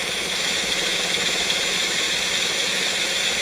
Sound effects > Objects / House appliances
Blender Blending
Sound of a blender mixing, nothing out of the ordinary, made with my blender, recorded with a share sm58
Blending, blender